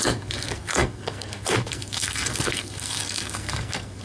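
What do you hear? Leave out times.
Thick slime being squeezed, stretched and kneaded by hand, giving sticky pops and crackles.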